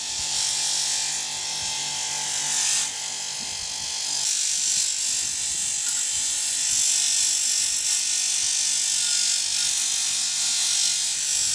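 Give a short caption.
Bench grinder running with a steel scissor blade pressed against its spinning wheel: a steady motor hum under a hissing, scraping grind that swells and eases as the blade is worked. The grind briefly drops out a few times when the blade is lifted off.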